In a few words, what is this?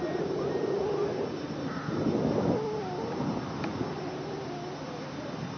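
engine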